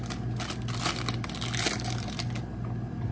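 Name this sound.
plastic wrapping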